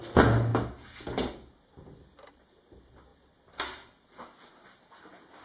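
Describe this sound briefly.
Knocks and handling sounds in a small room.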